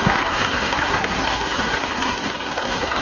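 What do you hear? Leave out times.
Leyland 285 tractor's turbocharged six-cylinder diesel engine cranking and running on ether.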